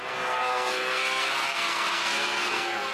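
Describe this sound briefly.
Holden VK Commodore burnout car's V8 held at very high revs for a long burnout.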